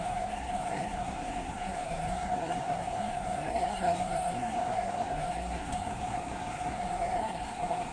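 EU44 Husarz (Siemens ES64U4) electric locomotive's traction equipment whining on one steady high tone over a hum of machinery noise. About 7.5 seconds in, the tone starts to slide down in pitch as the locomotive begins to pull away.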